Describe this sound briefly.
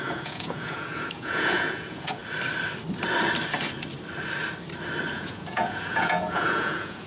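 Handling noise from hands groping among the belt, pulleys and frame under a riding mower.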